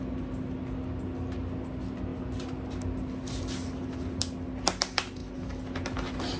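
A plastic Cool Whip tub being handled and its snap-on lid pried open: a short rustle, then a quick run of sharp plastic clicks about four and a half seconds in, over a steady low hum.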